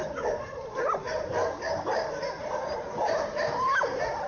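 Shelter puppies yipping and whining, short rising cries about once a second.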